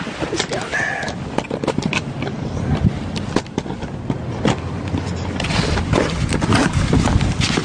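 Cardboard product box being opened and handled by hand: irregular taps, knocks and scraping of the flaps and packaging, busier in the last few seconds.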